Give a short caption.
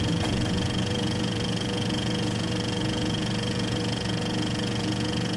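Film projector running.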